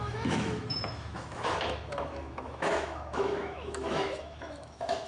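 Wrench clinking and knocking on a minibike's chain-tensioner bolt while the drive chain is tightened, as several separate short knocks spread over a few seconds.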